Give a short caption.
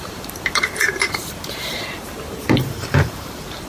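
Tableware and bottle handling: a few sharp knocks and clicks as a bottle is picked up, tipped over a glass bowl and put down.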